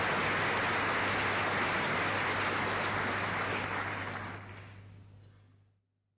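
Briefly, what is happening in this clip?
Theatre audience applauding steadily.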